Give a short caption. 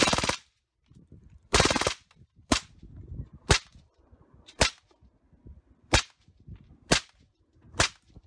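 Suppressed FN P90 firing.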